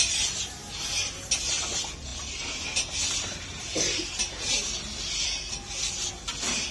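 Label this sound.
stirring rod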